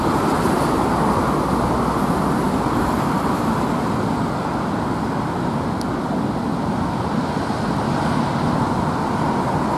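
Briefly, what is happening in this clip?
Steady rumble of distant traffic: an LNER Class 43 HST crossing the Tay Bridge, blended with road traffic on the nearby street.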